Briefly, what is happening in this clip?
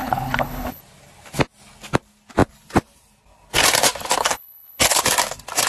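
A car tyre crushing plastic cups and a plastic toy.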